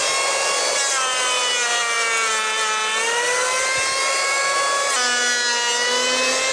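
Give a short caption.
Electric hand planer running and shaving wood.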